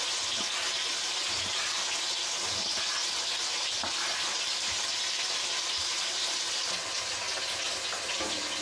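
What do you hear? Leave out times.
Chopped onions sizzling steadily in hot oil in a pot during the first sauté step.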